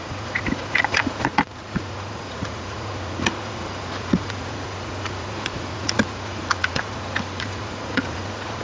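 LEGO pieces clicking as small plastic plates and tiles are pressed onto a model: scattered sharp clicks, a quick cluster of several about a second in, then single clicks every second or so.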